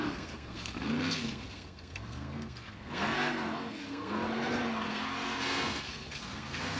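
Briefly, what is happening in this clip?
Unlimited-class off-road racing buggy's engine revving hard in repeated bursts, its pitch rising and falling as the throttle is worked over the mud and rocks.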